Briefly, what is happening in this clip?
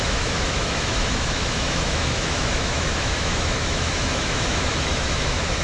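Steady flight-deck noise of a Boeing 737-8 MAX on approach: an even rush with a low hum underneath.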